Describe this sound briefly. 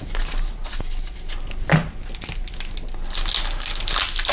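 Baseball cards being flipped through and squared into a stack.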